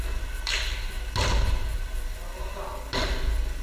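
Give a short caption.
A footvolley ball being kicked back and forth in a rally.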